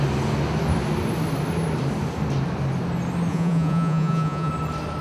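City street traffic noise, with a heavy vehicle's engine running as a steady low drone.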